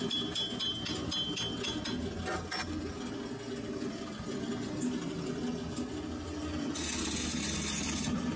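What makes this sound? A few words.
arc welder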